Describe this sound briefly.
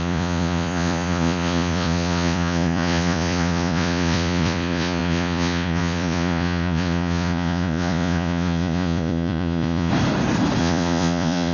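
Freight train cars rolling past.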